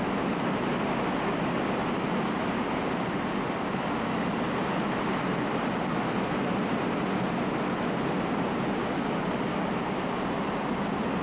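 Fish tank's water circulation running: a steady, even rush of moving water.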